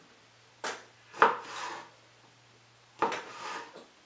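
Chef's knife slicing a bell pepper on a wooden cutting board: two slicing strokes about two seconds apart, each a sharp knock of the blade on the board followed by a short crisp scrape, with a lighter knock just before the first.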